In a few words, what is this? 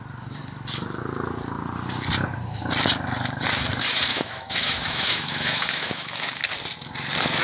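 rustling vegetation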